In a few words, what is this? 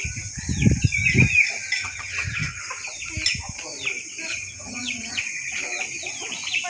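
rooster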